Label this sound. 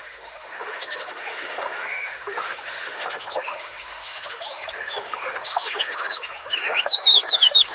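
stream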